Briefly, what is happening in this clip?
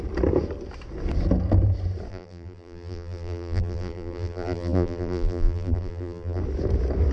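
Mountain bike ridden fast over rough dirt singletrack, heard from a camera riding with it.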